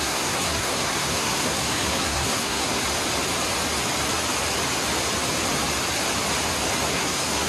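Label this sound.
rushing noise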